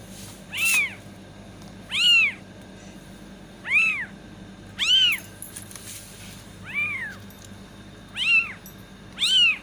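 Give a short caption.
Kitten mewing.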